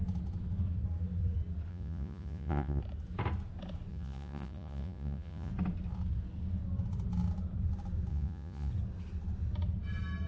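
Low, steady rumble of wind on the microphone during a bicycle ride, with scattered clicks and creaks; a church bell begins ringing near the end.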